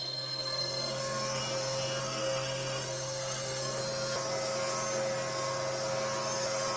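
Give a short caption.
Powermatic table saw running with a steady motor hum while its blade rips a wooden board, with a hiss of cutting over the hum.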